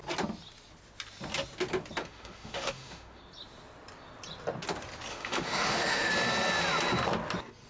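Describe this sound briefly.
Cordless drill-driver driving screws to fit concealed cabinet hinges, in about five separate bursts whose whine rises and falls in pitch as the trigger is worked. Clicks and knocks of handling the hinges and doors come between the bursts.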